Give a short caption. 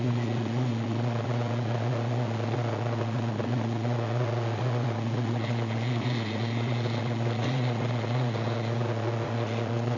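Cabin drone of an ATR 72-500's twin turboprop engines and six-blade propellers at takeoff and climb power.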